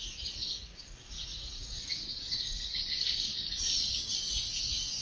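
A roosting colony of edible-nest swiftlets twittering together, a dense, continuous high-pitched chatter of many birds at once that dips briefly about half a second in.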